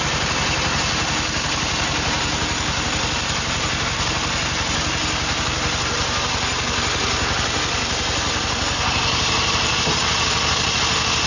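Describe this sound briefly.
Sawmill band saw running and cutting lengthwise through a log, a loud steady machine hum with a high whine and the hiss of the blade in the wood.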